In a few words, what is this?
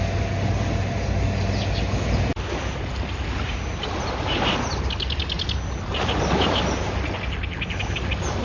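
lake water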